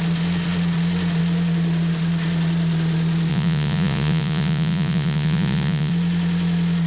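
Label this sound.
car engine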